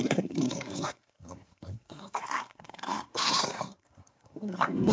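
A pug crunching and chewing a piece of raw broccoli, in irregular bites with short pauses between them. Near the end a louder, steady pitched sound starts.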